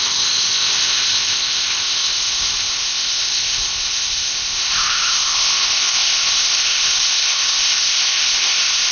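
Two thick, butter-coated chuck steaks searing butter-side down on a charcoal-heated griddle at about 315°F: a steady sizzle and hiss of butter and meat juices hitting the hot metal and flashing to steam.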